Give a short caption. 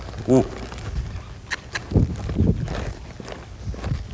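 Hoofbeats of a horse moving across soft arena dirt.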